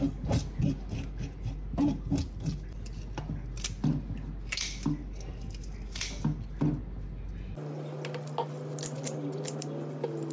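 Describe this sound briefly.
Knife scraping the scales off ikan puput fish.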